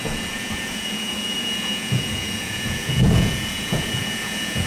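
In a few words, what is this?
toy helicopter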